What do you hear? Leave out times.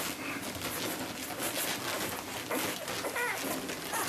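Newborn golden retriever puppies suckling from their mother: a steady run of small wet smacks and rustles, with brief high squeaks and whimpers now and then.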